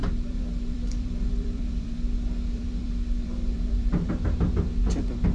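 Steady low machinery hum with a constant droning tone, with a brief quiet voice heard near the end.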